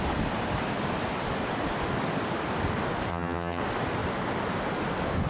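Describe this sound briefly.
A mountain river rushing over shallow rocky rapids: a steady hiss of white water. A few low thumps sound on the microphone.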